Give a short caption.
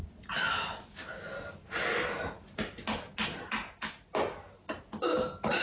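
A woman breathing hard through the mouth after gulping Sprite.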